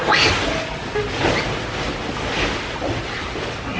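Nylon jacket rustling and swishing as it is pulled over the head and onto a body already in many layers, with one sharp, loud swish about a third of a second in and softer rustles after.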